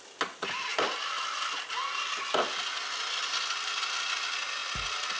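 Electric can opener clamped on the lid of a steel can: a few clicks as it is set in place and started, then its small motor whirs steadily as it cuts around the rim. There is a low bump near the end.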